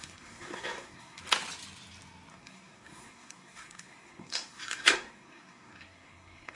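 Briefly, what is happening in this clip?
Crimped rim of an aluminium foil takeaway tray being bent open by hand to free its paperboard lid: a scatter of short, sharp foil crinkles and clicks.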